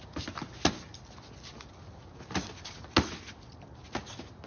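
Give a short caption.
Boxing gloves smacking as punches land in a sparring bout: a handful of sharp, irregular hits.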